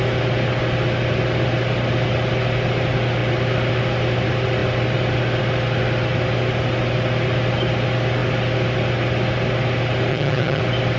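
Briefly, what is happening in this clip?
A steady mechanical hum over an even hiss.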